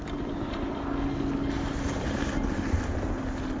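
Wind buffeting an action camera's microphone: a steady low rumble with a faint constant hum, and a brighter hiss for about a second midway.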